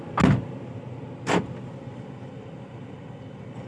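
Steady road and engine noise inside a moving car's cabin, broken by two loud thumps about a second apart, the first and louder one shortly after the start.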